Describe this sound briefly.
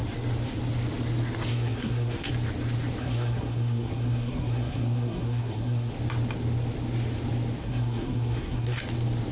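Steady low mechanical hum with a fast, even pulsing, as from a small electric motor running continuously.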